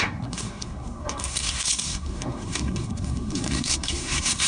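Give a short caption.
Husks being torn and stripped by hand from a large ear of giant Peruvian corn (choclo).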